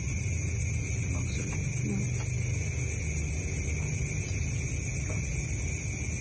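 Steady background noise: a low rumble under a constant high hiss, with only a few faint ticks.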